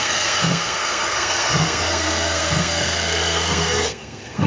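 Steam locomotive C56 160 pulling away, with a loud steady hiss of steam that cuts off suddenly about three and a half seconds in. Under the hiss are low thuds about once a second, coming a little quicker toward the end.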